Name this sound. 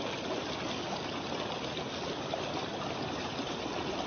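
stream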